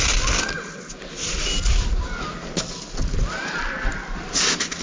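Snow crunching and scraping in a few short bursts as shoes and a hand press into a packed snow bank, with one sharp click a little before the midpoint.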